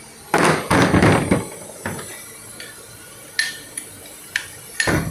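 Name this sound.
air hiss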